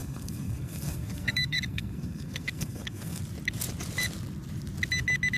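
Handheld metal-detector pinpointer chirping in short, high beeps as it probes the dug hole, signalling the buried lead bullet close by; the beeps come in scattered clusters and run into a longer string near the end. Loose soil scraping and rustling under the hand and probe.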